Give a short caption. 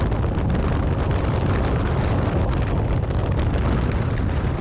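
Jet ski running at high speed, around 40 mph, its engine and hull noise on the water mixed with loud, steady wind buffeting on the microphone.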